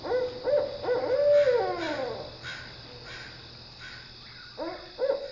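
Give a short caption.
Barred owl hooting.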